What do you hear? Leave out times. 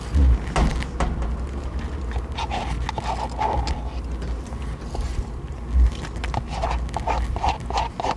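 Eating ice cream from a carton: a spoon clicking against the carton several times.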